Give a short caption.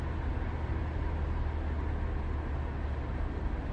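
Steady low rumbling outdoor background noise with a faint steady hum.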